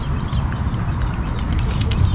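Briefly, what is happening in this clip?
Small birds chirping over and over against a steady low rumble.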